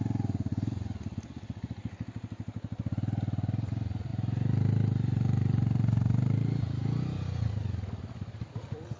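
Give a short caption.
Motorcycle engine running at low revs on a rough off-road trail.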